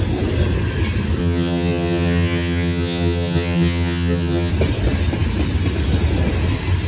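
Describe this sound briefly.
Loaded coal hopper cars of a freight train rolling past: a steady, deep running noise of steel wheels on the rails.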